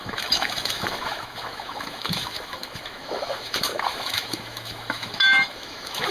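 Boots wading through a shallow, rocky creek: scattered splashes and sloshing steps in the water, with the knocks of walking sticks and feet on stones. About five seconds in comes one loud, short, ringing clink.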